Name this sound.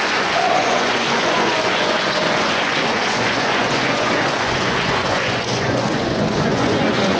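audience applause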